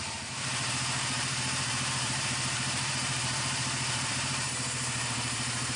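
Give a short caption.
Sawmill band saw running steadily and cutting a sengon (albasia) log as it is carried through the blade, over a constant low machine hum.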